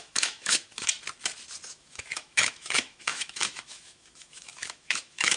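Influence of the Angels tarot deck, gold-edged cards, being shuffled by hand: a quick, irregular run of card slaps and riffles, several a second.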